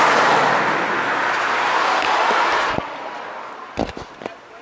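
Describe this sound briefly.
Road traffic.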